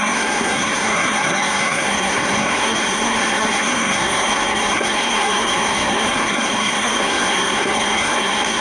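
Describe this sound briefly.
Steady low hiss with a faint, constant high-pitched whine and a few faint ticks; no speech.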